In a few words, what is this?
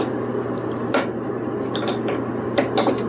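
hand tools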